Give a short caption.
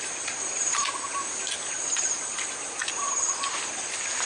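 Insects trilling in high-pitched pulsed bursts that repeat over and over, with a few light clicks scattered through.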